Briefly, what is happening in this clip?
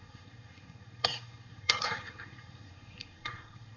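A metal spoon clinking against the bowl while tossing a salad: several sharp clinks at irregular intervals, each with a short ring.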